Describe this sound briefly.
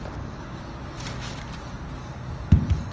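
Dry banana leaves rustling and crackling in irregular bursts as hands rearrange them in a cardboard box.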